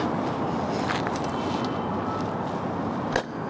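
Steady outdoor street ambience, then one sharp click about three seconds in as a rider handles and mounts a folding electric fatbike.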